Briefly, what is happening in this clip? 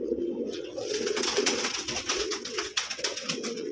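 Several domestic racing pigeons cooing continuously, a low warbling drone of overlapping coos.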